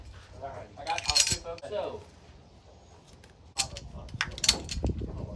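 Brass .30-06 rifle cartridges clinking and clicking as they are handled and pulled from a plastic loading block, with sharp clicks from about three and a half seconds in.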